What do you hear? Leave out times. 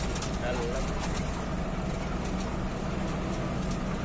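Steady low drone of a truck's engine and road noise, heard from inside the cab while cruising, with brief indistinct voices now and then.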